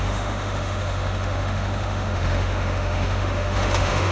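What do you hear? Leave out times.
Diesel engine of heavy earthmoving machinery running steadily, with a deep low rumble underneath.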